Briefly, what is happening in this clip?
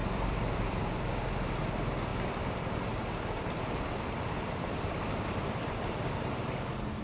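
Steady rushing noise with no clear pattern.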